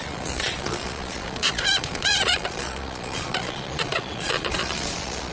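Rosy-faced lovebirds chirping: a quick run of sharp, wavering calls about one and a half seconds in, with scattered short chirps before and after.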